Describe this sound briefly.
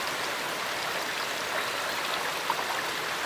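Mountain stream running over rocks.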